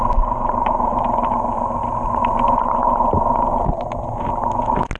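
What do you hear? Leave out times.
Muffled water noise picked up by a camera underwater, with scattered low thumps and small clicks.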